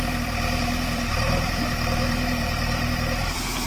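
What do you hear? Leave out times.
JCB 3DX backhoe loader's diesel engine running steadily, its note wavering slightly.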